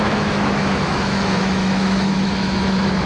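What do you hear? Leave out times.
Sport motorcycle engine heard from onboard with wind rush on the microphone, running at a steady high pitch with two brief dips.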